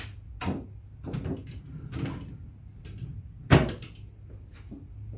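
Wooden knocks and short scrapes of an MDF dresser drawer being handled, with a sharp knock about three and a half seconds in.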